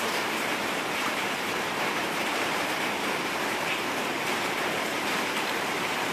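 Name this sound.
cleaver chopping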